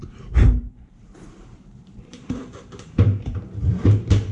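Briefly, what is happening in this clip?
Handling knocks and clunks as a Holley dual drop-in fuel pump assembly is turned over in the hands and bumped against the fuel cell top.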